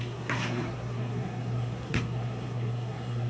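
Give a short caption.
Metal spatulas chopping and scraping ice cream mixture on a frozen steel plate.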